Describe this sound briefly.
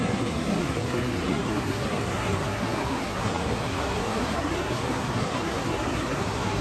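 River water rushing through shallow rapids: a steady, even rush of flowing water.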